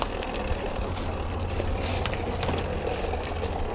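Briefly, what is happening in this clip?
Predator 6.5 hp single-cylinder four-stroke engine on a motorized bicycle running at low revs, a steady low hum, with scattered crackles as the tyres roll over dry leaves.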